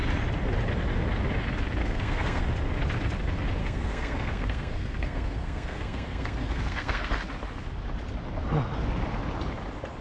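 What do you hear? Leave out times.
Mountain bike descending dirt singletrack, heard from a helmet-mounted camera: a steady rush of tyre noise on dirt and gravel under heavy wind rumble on the microphone, with a few sharp knocks and rattles as the bike hits bumps.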